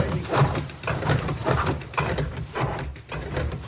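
Thatch mat-making machine clattering as its needles stitch thatching reed into a continuous mat, with the dry reed rustling as it is fed through. A dense, irregular run of rapid clicks and rustles.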